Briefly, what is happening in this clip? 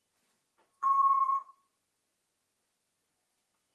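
African grey parrot whistling: a short chirp.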